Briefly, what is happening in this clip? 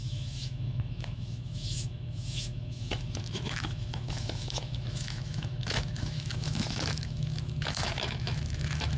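Cellophane shrink-wrap being torn and peeled off a plastic DVD case.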